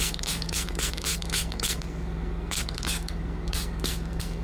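Small plastic fine-mist spray bottle pumped over and over, spritzing ink onto paper in a quick series of short hissing sprays, several a second, with a brief pause about halfway through.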